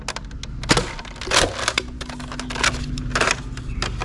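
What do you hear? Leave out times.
Nerf Trilogy pump-action foam-dart blaster being pumped and fired over and over: a quick, irregular run of sharp plastic clacks and pops, with darts striking the target cans.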